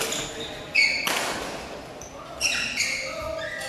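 Badminton play: a few sharp racket-on-shuttlecock hits and short, high shoe squeaks on the court floor.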